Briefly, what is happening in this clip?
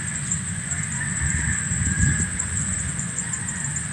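Open-field ambience: a steady high insect buzz over a low, even engine-like hum.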